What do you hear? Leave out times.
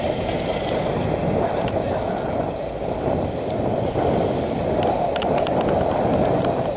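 Wind and rolling noise on an action camera's microphone as a bicycle is ridden, a steady rushing sound.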